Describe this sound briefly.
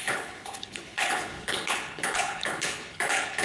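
Table tennis ball clicking off bats and table during rallies: quick sharp pocks, some with a short ring.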